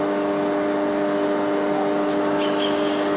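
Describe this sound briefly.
Steady low hum of background noise.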